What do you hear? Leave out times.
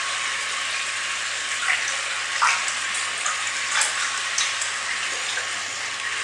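Koi pond water trickling in a steady hiss.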